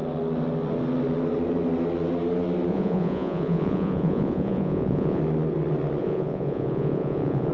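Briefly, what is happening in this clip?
A pack of speedway motorcycles racing flat out, their 500 cc single-cylinder methanol engines running at high revs in a loud, steady, overlapping note.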